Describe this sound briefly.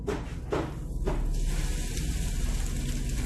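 Breaded chicken tenders frying in hot oil in a pan.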